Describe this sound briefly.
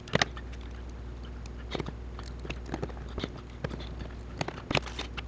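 Small metal standoffs and screws being fitted by hand to a Raspberry Pi Zero circuit board, giving light, scattered clicks and ticks at irregular intervals.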